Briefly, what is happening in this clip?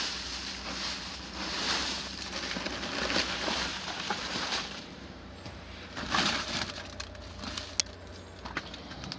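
Hands digging through snow-covered trash in a dumpster.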